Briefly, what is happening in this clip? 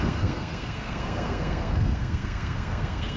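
Wind buffeting the microphone of a moving bicycle camera in a dense low rumble.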